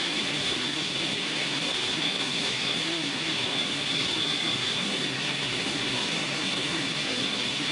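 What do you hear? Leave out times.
Twin-engine light aircraft's engines and propellers droning steadily, heard from inside the cockpit, with a steady high-pitched whine above the drone.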